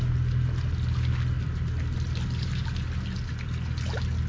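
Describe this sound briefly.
Water trickling and splashing at a garden water wheel, a steady hiss dotted with many small drip-like splashes over a low rumble.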